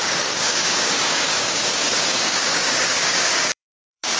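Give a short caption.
Waterfall falling into a rocky river pool.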